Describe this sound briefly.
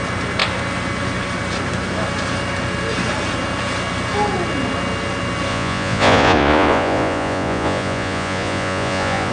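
A fire engine standing by at a burning car.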